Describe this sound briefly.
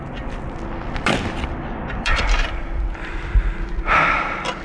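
A series of sharp cracks and snaps, each with a short ringing tail.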